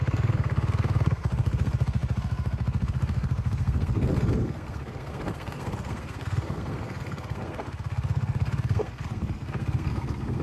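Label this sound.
dirt bike engine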